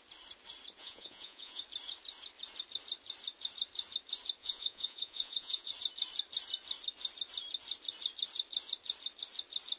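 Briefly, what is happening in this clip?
Insects chirping.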